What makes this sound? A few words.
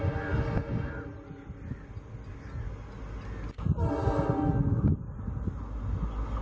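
train horn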